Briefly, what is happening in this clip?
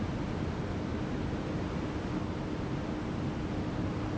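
Water rushing and churning through a dam spillway bay as a timber stop log is lifted out, a loud steady roar.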